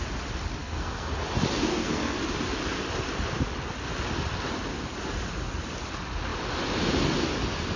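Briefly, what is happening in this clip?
Sea waves surging and washing against the granite shore rocks, with wind buffeting the microphone.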